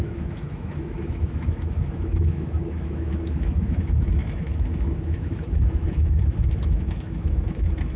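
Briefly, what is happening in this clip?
Low road and engine rumble heard inside a moving vehicle, with a faint steady hum and irregular light clicks and ticks scattered throughout.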